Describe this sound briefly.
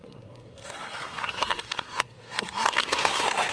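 Car tyre rolling over and crushing a red strawberry-shaped object.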